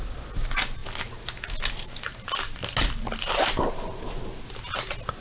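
Trading cards being handled by gloved hands: a stack of glossy baseball cards slid, shuffled and flipped. It sounds as an irregular run of soft papery scrapes and rustles, about eight strokes.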